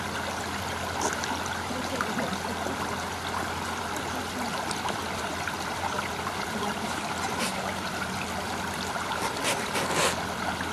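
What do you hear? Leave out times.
Shallow river water running steadily.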